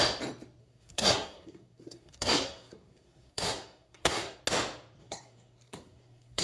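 Hammer striking a steel cold chisel about eight times, roughly a second apart, each blow a sharp metallic clink with a brief ring. The chisel is breaking out the old cement mortar joint between flagstones.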